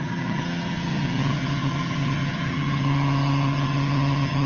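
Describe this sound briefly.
Small engine of a motorised snow vehicle running while under way.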